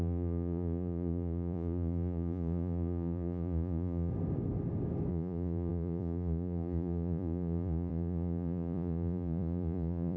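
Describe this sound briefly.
Airbus A320 cabin noise on approach, heard from a window seat over the wing: the steady low rumble of the jet engine and the airflow.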